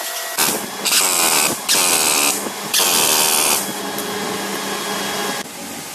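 Three loud bursts of hissing from a workshop tool, each about a second or less, started and stopped abruptly, followed by a quieter steady hum.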